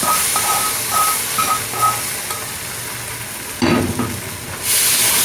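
Wooden spoon scraping cooked curd cheese out of a nonstick frying pan into a second pan, with short repeated squeaky notes. About three and a half seconds in, a sharp knock as the emptied pan is set down on the gas stove, and a second later a loud sizzling hiss starts as the pan is stirred.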